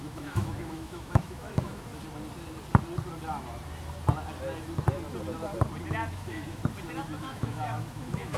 People playing basketball and chatting, fountain in the background.
Zoom H2n, 2CH, held in hand.